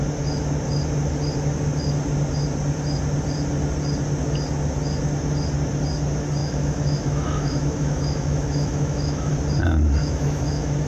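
A cricket chirping steadily, about two chirps a second, over the low steady hum of a fan. A brief voice sound comes about nine and a half seconds in.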